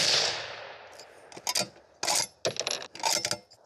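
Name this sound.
rifle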